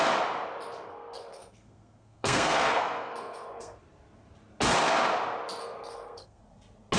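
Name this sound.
pistol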